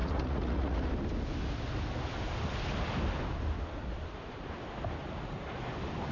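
Wind buffeting the microphone over a steady rushing noise.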